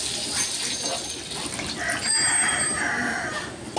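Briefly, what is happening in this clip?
Water poured into a hot metal wok of chicken feet.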